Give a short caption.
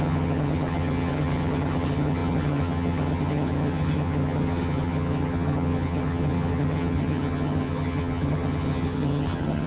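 Interior sound of a 1978 Mercedes-Benz 450 SL cruising at road speed: a steady drone from its 4.5-litre V8, with continuous tyre and wind noise.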